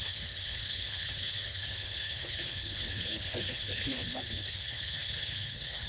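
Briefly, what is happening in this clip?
Steady high-pitched drone of an insect chorus.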